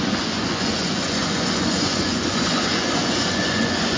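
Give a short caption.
Freight train of empty flat intermodal wagons rolling past: steady rumble and clatter of steel wheels on the rails, growing louder over the whole stretch.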